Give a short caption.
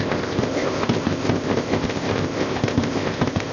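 Fireworks display: a dense, unbroken barrage of launches, bursts and crackling.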